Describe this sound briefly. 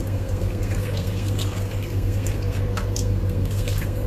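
Thin tomato-paste sauce poured from a glass cup over meatballs and potato wedges in a glass baking dish: a faint liquid trickle with scattered soft drips and splashes, over a steady low hum.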